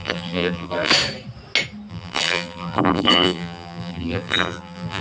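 Hammer blows on the steel yoke of a truck propeller shaft's universal joint while its cross is being changed: about six sharp metallic clinks at irregular intervals, each with a short ring.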